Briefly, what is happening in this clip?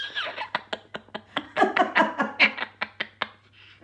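African grey parrot vocalising.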